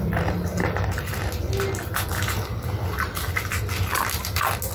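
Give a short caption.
Close-up biting and chewing of a crunchy snack: an irregular run of short crunches.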